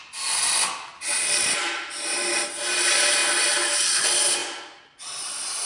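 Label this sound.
air blow gun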